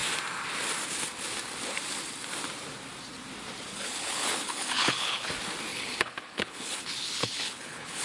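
Handling noise close to a lectern microphone: rustling and crackling as a face mask is taken off and a book's pages are turned, with a few sharp clicks and a dull thump near the end.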